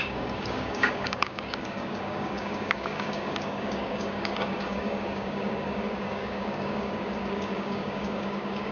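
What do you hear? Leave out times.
Two cats eating wet cat food from a plastic bowl: wet chewing and squishing.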